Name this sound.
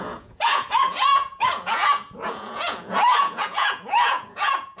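puppy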